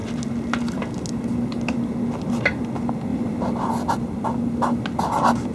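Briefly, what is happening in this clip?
Marker pen writing on a paper sticky note: faint scratching strokes with a few light clicks.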